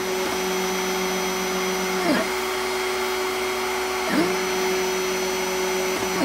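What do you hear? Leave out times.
Snapmaker 2.0 3D printer's stepper motors whining as the print head moves, each long move holding a steady pitch and sliding to a new pitch where it changes direction.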